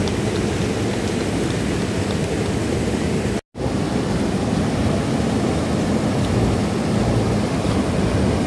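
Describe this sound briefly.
Steady rushing noise of water, full and low.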